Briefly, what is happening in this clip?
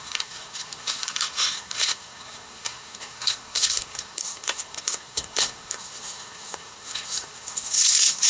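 Sandpaper scratching in short hand strokes against a small model part.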